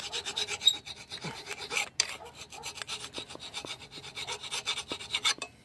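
Flat hand file rasping back and forth across the painted metal of a scooter frame, stripping the paint down to bare metal for a ground-wire contact. The filing stops shortly before the end.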